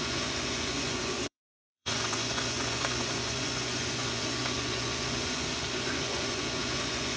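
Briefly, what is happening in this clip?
Bread frying in butter in a hot pan, a steady sizzle.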